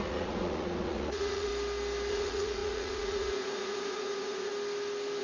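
Table saw running for about the first second, then a router in a router table running steadily with a high, even whine.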